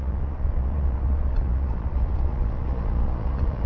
Posta, Rijeka, traffic sounds
Traffic sounds..and traffic light with acoustic signal(-.